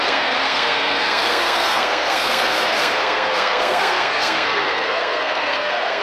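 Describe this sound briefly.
Monster truck engines running loud and steady across the arena, with crowd voices mixed in.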